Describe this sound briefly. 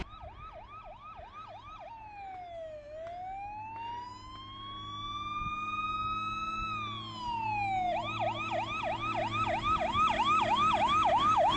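Fire engine sirens on an emergency run, switching between a slow rising-and-falling wail and a fast yelp, with the truck's engine running underneath.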